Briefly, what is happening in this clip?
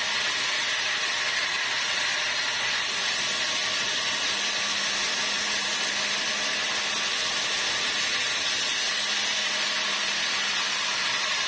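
An engine-driven band sawmill running steadily as its blade cuts along a squared teak beam.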